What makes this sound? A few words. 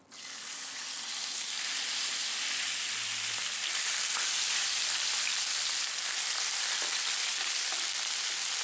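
frying meat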